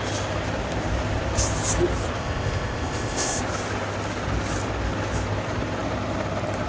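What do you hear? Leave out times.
Steady low background hum.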